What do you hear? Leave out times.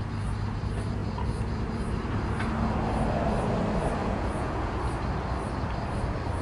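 Insects chirping steadily over a low background rumble.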